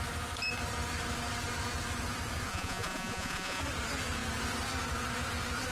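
E88s mini quadcopter's brushless motors and propellers buzzing steadily while it flies, with a short high beep about half a second in.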